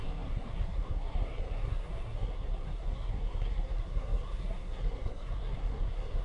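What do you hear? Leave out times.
Low, steady vehicle rumble of idling traffic heard from inside a stopped car through a dashcam.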